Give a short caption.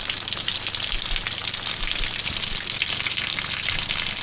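Water gushing from a truck camper's opened cold-water low point drain and splattering onto the sewer hose and ground, flushing bleach solution out of the freshly sanitized lines.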